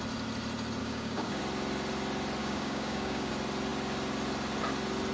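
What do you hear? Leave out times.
Engine of a TimberKing 2220 portable band sawmill running steadily under work. Its tone changes abruptly several times.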